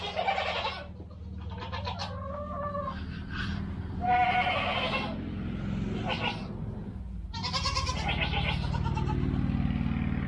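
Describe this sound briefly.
Goats bleating repeatedly: about six wavering calls, some long and some short, over a steady low hum.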